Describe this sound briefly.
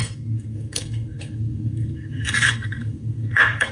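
An egg cracked against the rim of a plastic mixing bowl.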